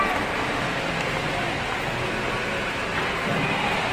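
Busy shopping-mall ambience: a steady murmur of shoppers' indistinct voices and footsteps. A short high-pitched, voice-like cry comes right at the start.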